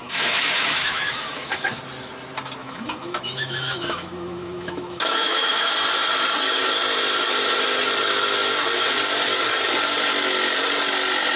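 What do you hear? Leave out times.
Electric jigsaw cutting a circular hole in a plywood panel with a steady buzzing rasp.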